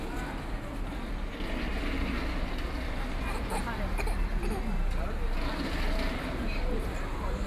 Shanghai, China - walking in the Street
walking in the Street, Binaural recording, Zoom H6+ Soundman OKM II